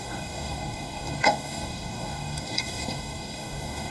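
A single sharp click about one and a half seconds in, then a faint tick, over a low steady background hum.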